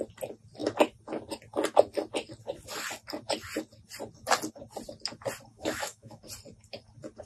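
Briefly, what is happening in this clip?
Close-miked wet eating sounds: sticky chewing and lip-smacking, plus squelching fingers, as sauce-soaked rice and food are eaten by hand.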